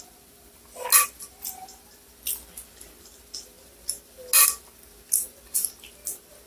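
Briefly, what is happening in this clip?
Close-up eating sounds of spicy crab and tteokbokki being chewed.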